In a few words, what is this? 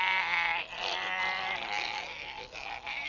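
bleat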